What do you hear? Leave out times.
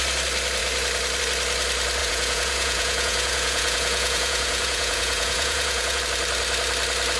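Car engine running steadily and loudly.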